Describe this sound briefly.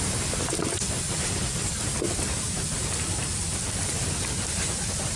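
Beef bone soup boiling in an iron wok over a wood fire, a steady bubbling patter.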